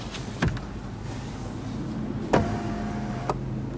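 Power moonroof of a 2014 Lexus LS 460 being worked from its one-touch overhead switch: two clicks, and a steady electric motor hum as the glass panel moves.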